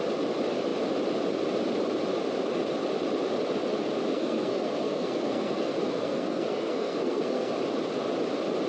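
Steady cabin noise of a Cessna single-engine light plane in flight: the piston engine and propeller running, with a constant rushing of air.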